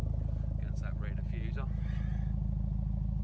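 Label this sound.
car engine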